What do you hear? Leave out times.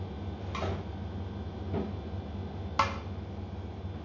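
Metal slotted spatula stirring cooked rice and knocking against the rim of an aluminium pot.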